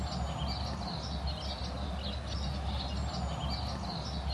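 Outdoor ambience of small birds chirping over and over, with a few faint thin whistles, over a low steady rumble.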